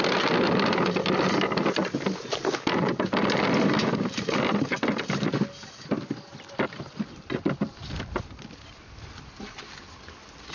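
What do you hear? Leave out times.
A bucketful of nectarines poured into a wooden crate.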